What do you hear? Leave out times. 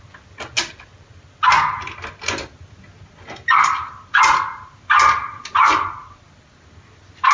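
West Highland white terrier barking over and over in short, sharp barks, singly and in quick runs of two or three with brief pauses between, the last few fainter. It is barking for its owner to come inside.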